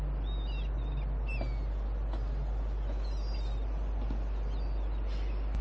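A steady low hum with a few faint bird chirps, mostly in the first half.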